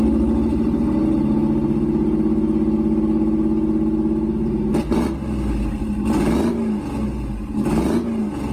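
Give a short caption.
A 1978 Chevy K10's 350 small-block V8 runs through long-tube headers, an H-pipe and Black Widow 300 mufflers, with no catalytic converters. It starts with a lopey hot-rod idle, picks up to a steady 2000 rpm.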